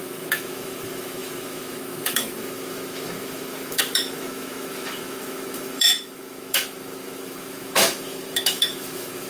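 A metal spoon clinking now and then against a glass bowl of salad dressing and the plates as the dressing is spooned over salads, a sharp clink every second or two. A steady low hum runs underneath.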